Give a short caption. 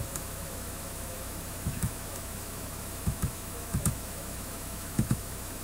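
Computer keyboard keys pressed a few at a time: about seven separate, faint clicks, several in quick pairs, spread through a quiet stretch of code editing.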